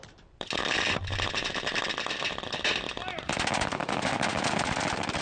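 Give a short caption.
Several machine guns firing tracer rounds together in long, continuous full-auto bursts.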